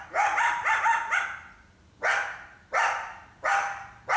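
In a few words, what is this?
coyote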